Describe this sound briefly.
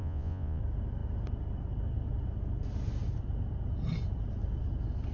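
Car heard from inside the cabin: a steady low rumble of engine and road as it moves slowly.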